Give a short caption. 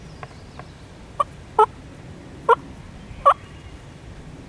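Wild turkey jakes gobbling.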